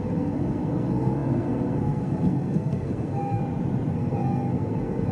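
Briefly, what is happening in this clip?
Car driving along a road with its windows open: steady engine and road noise with wind coming in through the open windows.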